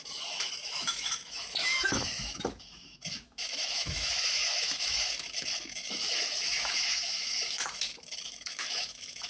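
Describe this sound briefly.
Scattered light clinks of cutlery against dishes over a steady hiss.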